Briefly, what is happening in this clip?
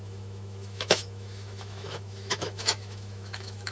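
Printed paper sheets rustling as they are shuffled and laid out on a wooden workbench, with light taps and clacks as small wooden and metal parts are set down on them.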